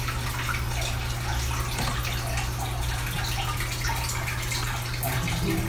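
Steady hiss with a low hum: room noise.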